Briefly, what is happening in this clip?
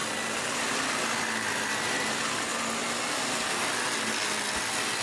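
Bagless upright vacuum cleaner running over carpet, its motor giving a steady whine.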